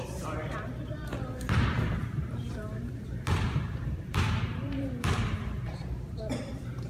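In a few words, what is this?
basketball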